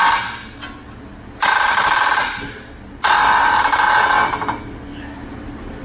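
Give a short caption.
Steel bearing being drawn off a semi truck power divider's input shaft with a hand-turned jaw puller.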